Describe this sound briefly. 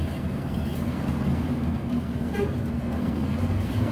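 Scania DC09 five-cylinder diesel of a Scania K250UB city bus heard from inside the cabin while driving, its note climbing and dropping back several times.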